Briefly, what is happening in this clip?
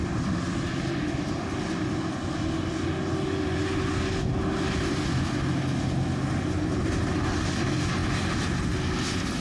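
Fendt 942 tractor's six-cylinder diesel engine running steadily under load while pulling a working Massey Ferguson 2290 large square baler, with scattered knocks from the machinery. The sound grows gradually louder as the outfit approaches.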